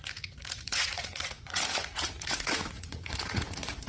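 Plastic foil wrapper of a hockey card pack crinkling and tearing as it is opened by hand, in a run of irregular crackles.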